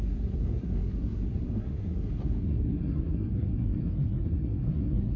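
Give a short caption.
Passenger airliner cabin noise: a steady, unchanging low rumble of the engines and airflow heard from inside the cabin.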